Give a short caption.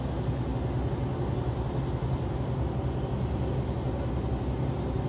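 Semi-truck's diesel engine running steadily at cruising speed with tyre and road noise, heard from inside the cab as an even low drone.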